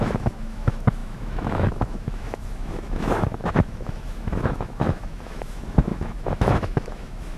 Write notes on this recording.
snow, steps, stream, spoken words